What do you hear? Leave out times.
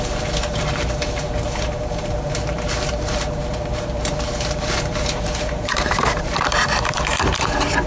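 Hands handling a molded chocolate dog candy in its clear plastic packaging: faint crinkles and taps.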